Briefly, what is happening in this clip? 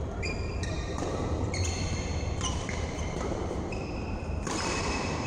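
Badminton rally.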